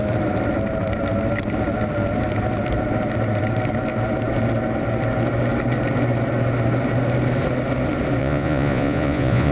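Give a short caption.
Formula 1 tunnel powerboat's outboard racing engine running hard at speed, heard from on board the boat. The engine note is steady and loud.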